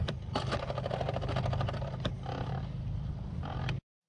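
Bicycle ridden over a bumpy dirt track, heard from a camera on the bike: a steady low rumble of wind and tyre noise, with frequent rattles and clicks from the bike over the bumps.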